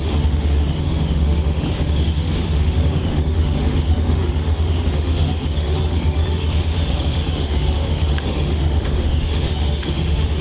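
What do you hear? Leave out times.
A passenger boat's engine running as it passes close by.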